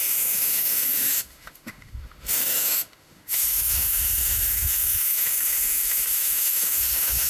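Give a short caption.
Spray paint hissing onto a concrete-block wall in long sprays that cut off sharply a few times.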